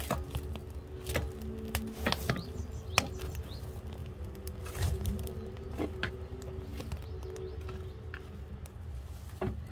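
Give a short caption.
Wood fire burning in an open stove firebox, crackling with irregular sharp pops and snaps.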